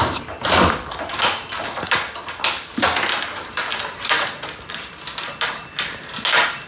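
Wooden wall studs knocking and clattering as a cut-free section of 2x4 framing is wrenched loose and tipped over, giving a string of irregular sharp knocks about one or two a second.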